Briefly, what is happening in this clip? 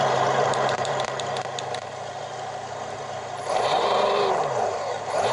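Reely sound module playing a simulated engine through its small speaker: a steady idle broken by repeated revs that rise and fall in pitch.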